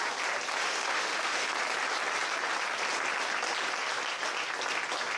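Audience applauding, a dense patter of many hands clapping that stops near the end.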